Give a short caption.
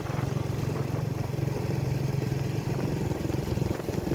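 Motorcycle engine running as the bike rides along, heard from the rider's seat with road and wind noise. The engine note shifts in pitch a few times.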